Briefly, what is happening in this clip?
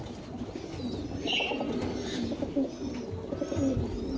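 A group of fancy pigeons, American fantails among them, cooing continuously in low, overlapping calls. Short faint high chirps sound over the cooing.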